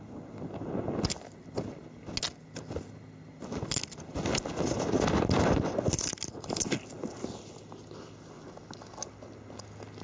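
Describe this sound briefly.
Mazama pocket gopher moving through its burrow close to the microphone, with scraping, crunching and rustling of soil and roots. The sound comes in two stretches.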